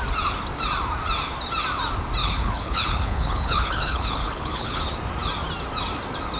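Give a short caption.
A large flock of birds calling, many short calls overlapping without a break, over a steady low rumble.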